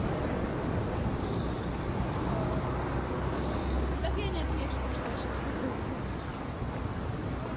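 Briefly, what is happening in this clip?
Wind rumbling on the microphone over steady outdoor noise.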